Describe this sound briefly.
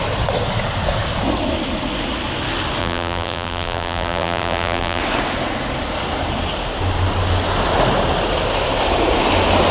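Surf washing on the beach in a steady hiss, with wind buffeting the microphone in low rumbles.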